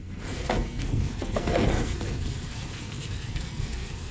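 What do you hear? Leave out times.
Heavy rain pouring down in a steady hiss, with low rolls of thunder swelling up several times.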